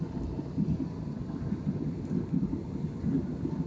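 Airliner cabin noise in flight: the low rumble of jet engines and airflow, wavering in strength.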